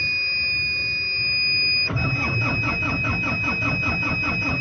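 BAW Fenix dump truck's diesel engine being cranked by the starter in freezing weather, turning over in a rapid, even pulse of about six or seven strokes a second without catching: a cold start that fails. A steady high-pitched dashboard warning tone sounds throughout, and the cranking begins about two seconds in.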